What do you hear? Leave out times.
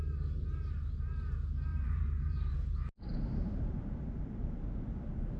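A bird calls repeatedly, a quick run of arched calls, over a steady low rumble.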